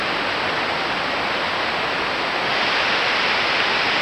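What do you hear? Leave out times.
Steady hiss of outdoor ambience picked up by a trail camera's microphone.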